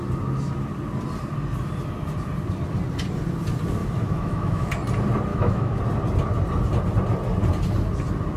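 Tram heard from inside while it runs: a steady low rumble of wheels on the rails with a thin continuous whine above it, and a few short sharp clicks.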